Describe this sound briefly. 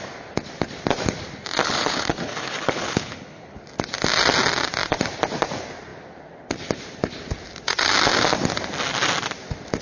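Aerial fireworks going off in a continuous barrage of sharp bangs and crackling.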